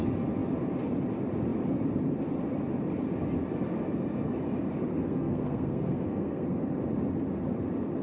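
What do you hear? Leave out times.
Steady road and engine rumble heard from inside a moving car's cabin at highway speed.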